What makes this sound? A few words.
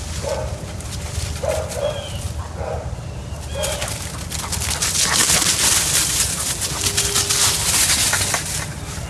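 puppy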